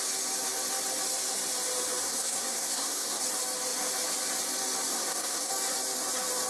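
Abrasive cloth held against a shaft turning in a metal lathe, a steady rasping hiss as the rust and grease are cleaned off, with the lathe's running hum underneath.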